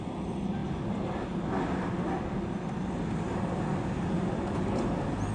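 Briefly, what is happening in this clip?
1925 Pierce-Arrow's straight-six engine running as the car drives slowly toward the microphone, a steady low rumble.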